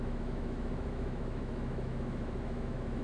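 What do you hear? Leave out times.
Double-decker bus engine running steadily on the move.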